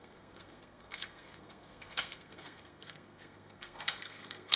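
Metal parts of a camping gas lantern clicking and clinking as it is handled while its mantle is taken off: a few sharp, separate clicks, the loudest about one and a half seconds in and another near the end.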